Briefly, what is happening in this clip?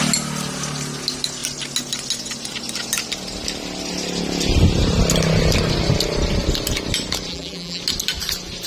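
Metal spoon stirring a wet sauce in a small ceramic bowl, with many sharp clinks of the spoon against the bowl.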